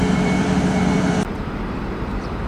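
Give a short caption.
Passenger train running with a steady hum and a few held tones, slowly fading.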